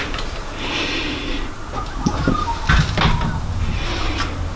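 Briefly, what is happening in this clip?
Scattered knocks and clicks as a person moves about and handles a wooden door in a small, empty room.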